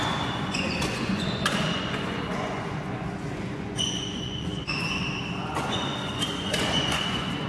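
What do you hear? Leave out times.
Badminton rally in an echoing sports hall: sharp cracks of rackets striking the shuttlecock.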